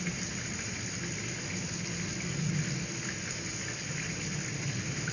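Steady rain, an even hiss with a low rumble beneath it.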